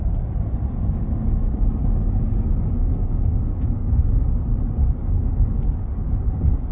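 Car driving on the road, heard from inside the cabin: a steady low rumble of engine and tyre noise.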